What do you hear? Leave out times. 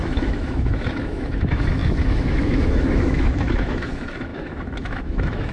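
Mountain bike riding fast down a dirt singletrack: a steady rush of tyres rolling over dirt and leaf litter, with frequent knocks and rattles from the bike over bumps and wind buffeting on the microphone.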